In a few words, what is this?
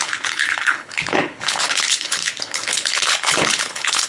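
plastic wrapper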